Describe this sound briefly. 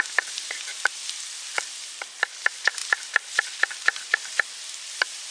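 Green peppers and onion sizzling steadily in oil in a large shallow steel pan over a campfire.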